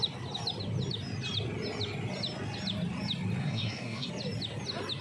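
Caged birds chirping steadily: short, high, falling chirps about three times a second.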